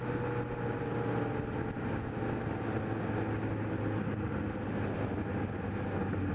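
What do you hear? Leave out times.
Kawasaki Z1000 inline-four running through an Atalla 4-into-1 straight-pipe exhaust at highway speed, heard from the rider's position with wind noise.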